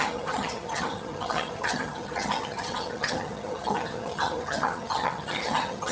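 A dog lapping water thirstily, in quick, irregular laps several times a second.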